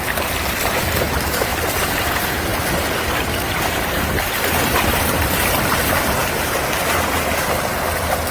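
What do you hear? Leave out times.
Steady wind noise on the microphone over the wash of ocean surf, with dogs splashing as they run through shallow seawater.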